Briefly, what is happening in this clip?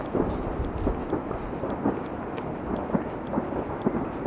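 Distant fireworks booming and rumbling with crackle.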